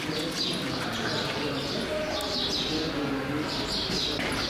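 Small birds chirping in quick, repeated high calls, with a single sharp click near the end.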